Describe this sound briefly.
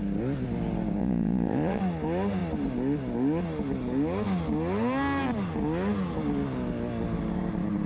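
Two-stroke snowmobile engine revving up and down over and over as the sled ploughs through deep, soft powder.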